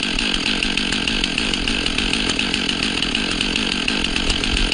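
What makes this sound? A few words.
chainsaw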